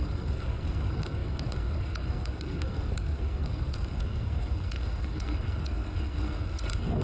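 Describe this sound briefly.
Bicycle ride heard from the rider: steady wind buffeting the microphone with tyre rolling noise, and scattered light clicks and rattles from the bike.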